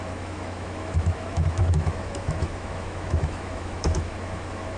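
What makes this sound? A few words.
keyboard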